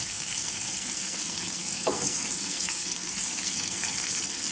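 Filet mignon steaks sizzling in a frying pan, a steady hiss of frying with a light tap about three seconds in.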